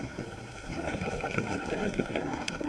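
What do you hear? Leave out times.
Scuba diver's regulator breathing, heard underwater through a GoPro Hero 3's housing: bubbling and crackling.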